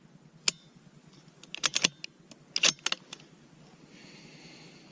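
A single sharp click of a Ruger Precision Rifle being dry-fired, followed about a second later by two quick runs of mechanical clicks from working the rifle, about a second apart.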